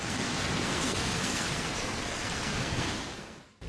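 Sea surf washing on a shore: a steady hiss that swells in and fades out just before the end.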